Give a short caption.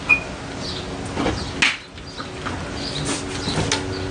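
Sharp knocks and clatter of wooden cabinet panels and their hardware being worked loose by hand.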